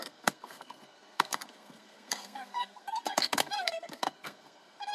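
Fast-forwarded kitchen handling: plastic lids and glass food-storage containers clicking and knocking on the counter, then sped-up, high-pitched chattering speech from about two seconds in.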